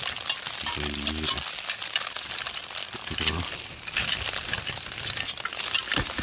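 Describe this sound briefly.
Sharp clicks and clunks of a camping gas stove being handled: a blue burner unit on a gas canister in a cloth pouch, about five knocks spread through.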